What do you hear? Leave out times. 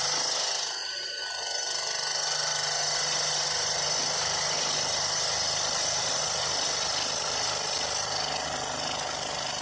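Maktek KF 25L Vario bench milling machine taking a facing cut with a single-insert fly cutter on a metal block, spindle motor and cutting noise running steadily.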